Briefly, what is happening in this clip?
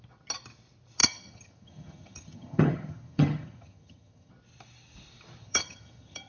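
Metal fork clinking and scraping against a ceramic bowl as instant ramen noodles are tossed.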